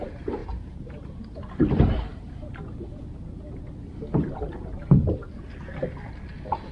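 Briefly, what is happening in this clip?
Water slapping against a small boat's hull in irregular low thumps, over a steady low rumble.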